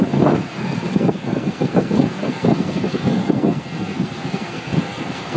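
Wind buffeting the microphone in irregular gusts on a boat deck at sea, over the boat's engine running.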